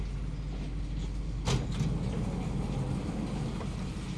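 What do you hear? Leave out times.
Inside a C151B MRT train carriage pulling into a platform.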